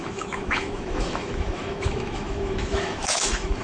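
Close-miked mouth sounds of chewing a crisp puri filled with yogurt and spicy water: small wet clicks and chews, with one louder, brief burst about three seconds in.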